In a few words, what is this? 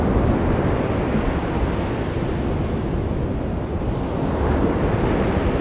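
sea waves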